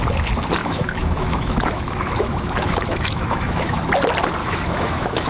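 Wind buffeting the microphone over water lapping around a boat, with a few small knocks and splashes as a cast net is hauled in by its rope.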